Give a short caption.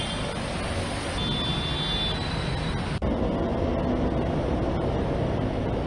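Road traffic driving through flooded streets: a steady wash of engine and tyre-in-water noise with low rumble, and brief horn honks a few times.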